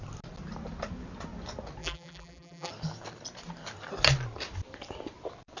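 A person biting into and chewing food, starting with a bite of onion pizza: a string of short wet clicks and crunches. The loudest, sharpest crunch comes a little past four seconds in.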